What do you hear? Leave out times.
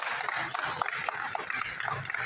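Seated audience applauding.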